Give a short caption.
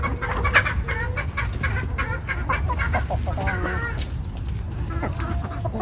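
A flock of backyard hens clucking, with many short calls scattered through, as they forage and peck on dirt.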